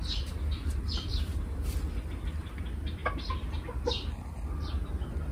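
Domestic hens clucking softly, with short scattered calls and a few light ticks, over a steady low rumble.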